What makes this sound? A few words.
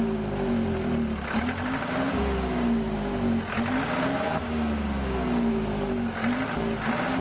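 tractor engine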